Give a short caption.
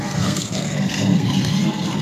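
Heavy rain pelting a car's windscreen and body, heard from inside the moving car, with the windscreen wipers scraping across the wet glass over a steady low hum of the engine and tyres on the flooded road.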